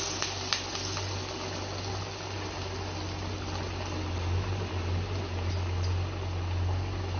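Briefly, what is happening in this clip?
Masal vadai (lentil fritters) deep-frying in hot oil in a pot: a steady sizzling and bubbling.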